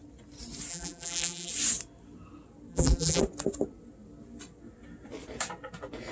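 Handling sounds as a vinyl record is put on the turntable: a rustle, then a loud thump about two and a half seconds in followed by a few quick clicks, and faint clicks later.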